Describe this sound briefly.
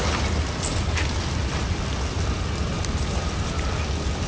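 Outdoor background noise: a steady low rumble under a faint hiss, with a few faint ticks.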